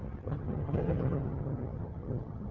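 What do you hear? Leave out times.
Thunder rumbling through steady rain, in several rolling swells.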